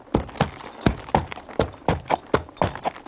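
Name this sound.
horse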